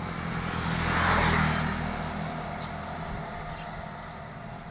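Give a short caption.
Road traffic along a street.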